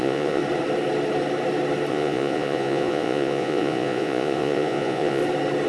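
Handheld hair dryer running steadily with an even, loud whir.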